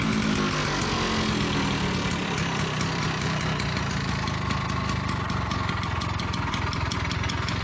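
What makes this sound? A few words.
scooter engine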